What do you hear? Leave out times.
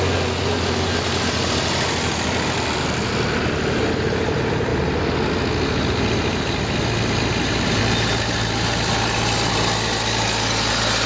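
Vintage farm tractor engines running as a procession of tractors drives past one after another. The steady low engine note changes pitch as each machine approaches and passes.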